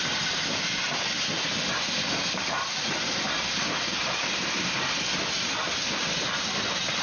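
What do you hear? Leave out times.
Soviet L-class 2-10-0 steam locomotive L-5289 hissing steam as it runs past.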